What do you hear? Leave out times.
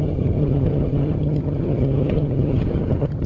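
Motorcycle engine running steadily as it is ridden over rough dirt tracks, mixed with wind rumbling on the camera microphone.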